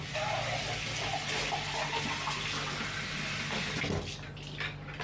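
Water running from a tap, filling the emptied coconut-milk can with a can's measure of water for tapioca batter. It runs for about four seconds and stops with a single knock.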